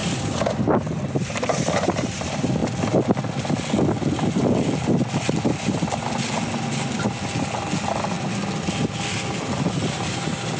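Push magnetic sweeper rolling over a rough concrete bridge deck, its wheels and roller making a continuous rumbling rattle with many small irregular clicks as it picks up spent steel blasting shot. Wind buffets the microphone.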